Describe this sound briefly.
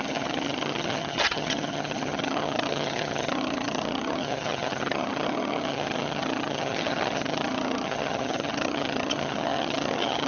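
Off-road motorcycle engine running hard, its pitch rising and falling as it revs up and down.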